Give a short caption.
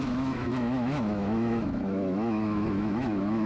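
Small-bore two-stroke dirt bike engine being ridden hard, its note rising and falling continuously with throttle and gear changes.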